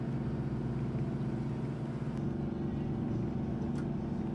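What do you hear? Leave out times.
Workboat engine running steadily in a low, even drone.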